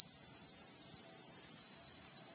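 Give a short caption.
One long blast on a whistle blown close to the microphone.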